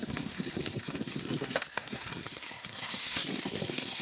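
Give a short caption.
Loud street-stall noise: chive rice cakes frying on a griddle, mixed with engine noise and voices.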